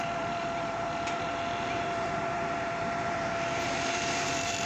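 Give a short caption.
Concrete pump truck running, its hydraulics whining steadily as the boom is folded.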